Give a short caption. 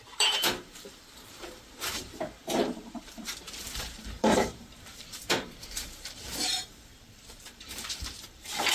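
Dishes and utensils being handled: scattered clinks and knocks.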